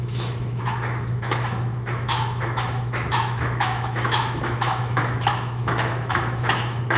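Table tennis rally: the celluloid ball clicking off the paddles and bouncing on the table, about two to three sharp hits a second, over a steady low hum.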